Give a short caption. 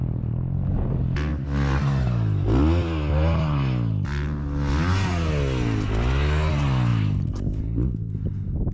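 Dirt bike engines revving up and down again and again, the pitch rising and falling in repeated sweeps as the bikes are ridden over jumps.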